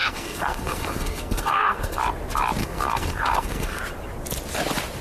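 Gray wolves giving a string of short, arching yelps and whines, about six calls over the first four seconds.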